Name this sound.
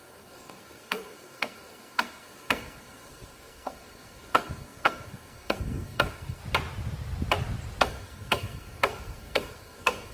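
tool strikes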